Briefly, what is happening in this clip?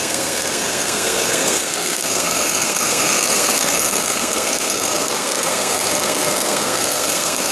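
Portable gas stove burner hissing steadily under a pan of pasta, with the food steaming and crackling as it cooks.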